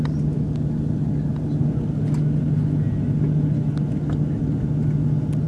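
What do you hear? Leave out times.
Steady low drone inside an Airbus A340-600 airliner's cabin, from its engines and air-conditioning, with a constant hum and a few faint clicks.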